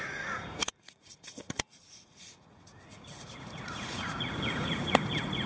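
Rustling and scraping of damp leaf litter and wood being pulled back by hand, with a few sharp clicks early on. It grows louder in the second half, where a faint steady high tone runs underneath.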